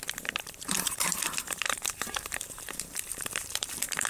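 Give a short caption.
A wet cat-food pouch crinkles as several cats and kittens push their heads into it and eat straight out of it, with a dense run of irregular sharp clicks and smacks from lapping and chewing.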